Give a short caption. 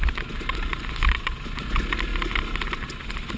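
Yamaha enduro motorcycle engine running under way on a rough trail, heard through a GoPro housing, with many short knocks and rattles from the bike over the bumps.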